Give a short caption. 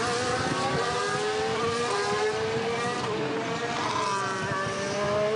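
Formula 1 cars' 1.6-litre turbocharged V6 hybrid engines, more than one at a time, running hard through the corners.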